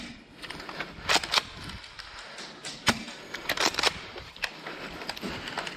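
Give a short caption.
Airsoft guns firing: irregular sharp cracks, single shots with a few in quick succession, over steady low background noise.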